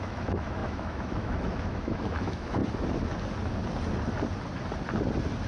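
Vehicle driving over a rough, stony dirt road, heard from inside the cabin: a steady rumble with frequent knocks and rattles as the wheels go over rocks, and wind buffeting the microphone.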